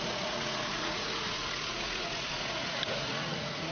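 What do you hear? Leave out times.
Ambulance van's engine running as it pulls away and drives off.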